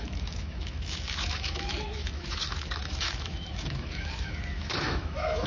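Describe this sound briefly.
Aluminium foil crinkling and crackling as hands peel open a foil-wrapped grilled fish.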